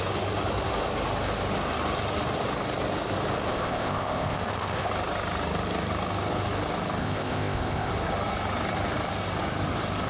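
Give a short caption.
AgustaWestland AW139 twin-turbine rescue helicopter, its rotor and engines running steadily as it comes in to land, the sound slowly growing quieter.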